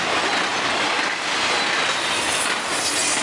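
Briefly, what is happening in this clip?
Intermodal freight cars, double-stack containers and trailers, rolling past at speed: a steady rumble and clatter of steel wheels on the rails, with brief high wheel squeals now and then.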